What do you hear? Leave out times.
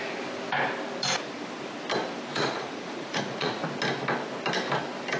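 Irregular metallic clinks and knocks of hand tools and metal parts being handled and worked, several dozen sharp strikes unevenly spaced, over a steady low hum.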